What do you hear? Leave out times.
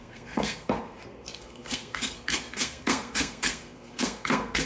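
Chef's knife chopping green onion on a plastic cutting board.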